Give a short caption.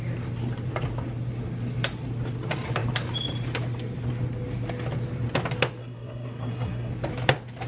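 A steady low hum runs throughout, with scattered light clicks and taps of boxed bar soaps being handled and set into a clear plastic organizer.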